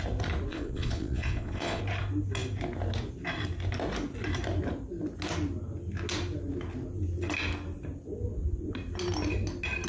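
Steel chain clinking and rattling against metal as it is worked down into a floor anchor pot: scattered sharp clinks, then a longer, louder rattle near the end.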